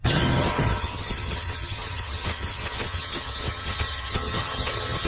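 SQAU ultrasonic cleaner running with carburetor parts in a bath of water and degreaser, vibrating them at a very high frequency to shake the dirt loose. It makes a steady high hiss with a faint buzz, which begins abruptly a moment in.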